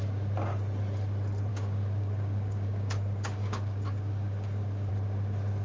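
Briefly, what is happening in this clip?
A steady, low electrical hum.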